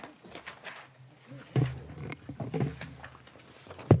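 Sheets of paper being handled and shuffled at a desk microphone: faint, irregular rustles and small knocks, a little louder in the middle.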